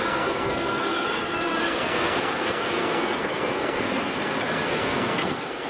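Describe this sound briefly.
Container freight train's loaded flat wagons rolling past at close range: a steady loud rumble and clatter of wheels on rail, with some wheel squeal.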